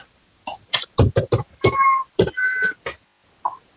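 Computer keyboard keystrokes: about a dozen faint, irregularly spaced key clicks as code is typed and deleted.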